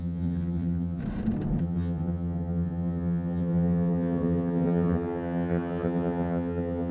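Jaguar F-Type's supercharged engine pulling hard under acceleration, heard from inside the cabin over road rumble. Its pitch climbs steadily for several seconds, then dips briefly near the end.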